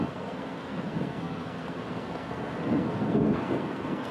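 Low rumble of wind and road traffic beside a multi-lane road, swelling about three seconds in.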